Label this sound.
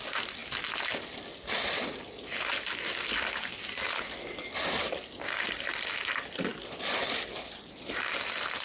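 rustling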